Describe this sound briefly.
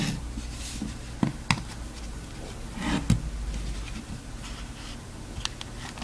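Hard plastic case of a Casio FX-795P pocket computer being handled on a table and folded open: soft scraping and rubbing, with about five sharp plastic clicks.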